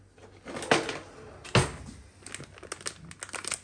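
A semolina packet being cut open with scissors and handled: two knocks about one and two seconds in, the second the loudest, then quick crinkling of the packet.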